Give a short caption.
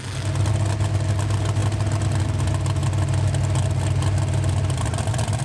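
Loud engines of sand drag trucks on paddle tires.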